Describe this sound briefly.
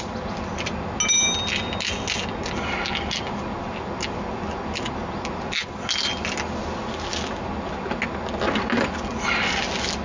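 Small metal parts clicking and clinking as the nut and bent steel washer are taken off a cannon's piston and set down on concrete.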